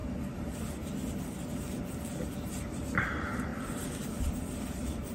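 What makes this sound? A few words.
crochet hook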